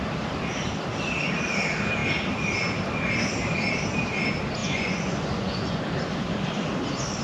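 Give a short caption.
Birds calling in the bush over a steady faint background hiss and low hum: scattered short high chirps.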